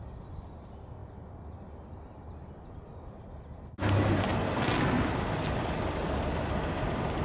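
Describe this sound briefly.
Road traffic noise.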